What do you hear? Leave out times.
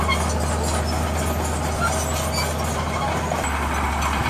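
Heavy diesel engines of road-building machinery running over a steady rumble.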